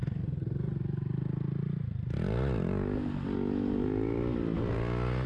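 Honda Grom's 125 cc single-cylinder four-stroke engine running at low revs, then sharply revved about two seconds in as the front wheel comes up into a wheelie. The revs then rise and fall several times as the throttle is worked to hold the wheelie.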